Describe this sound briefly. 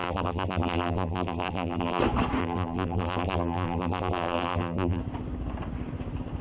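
Inkjet printer running as it feeds paper out, with the sheets rustling and crinkling under a cat's paws.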